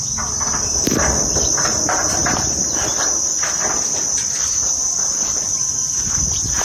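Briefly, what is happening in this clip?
Steady, high-pitched chorus of insects droning without a break.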